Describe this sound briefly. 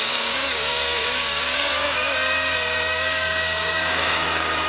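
Blade SR electric RC helicopter's motor and rotors whining.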